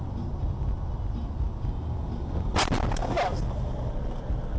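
Steady low road and engine rumble inside a moving car, broken about three seconds in by a short burst of sharp cracks.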